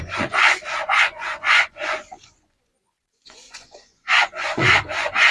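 A hand tool scraping soft wood in quick, even back-and-forth strokes, about four a second, as a wooden toy piece is shaped by hand. The strokes break off for about two seconds near the middle, then start again.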